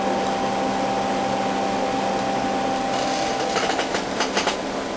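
Steady hum of running bench test equipment with a high whine that stops about four seconds in, followed by a quick run of sharp clicks.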